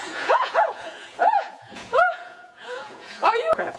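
A person's voice letting out about half a dozen short yelping, bark-like cries, each rising and falling in pitch.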